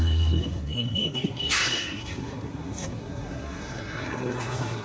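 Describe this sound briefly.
Road traffic on a city street.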